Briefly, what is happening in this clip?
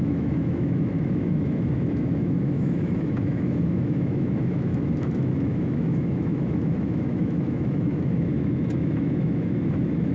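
Steady low rush of a jet airliner's engines and airflow, heard from inside the cabin in flight, with a faint high whine over it.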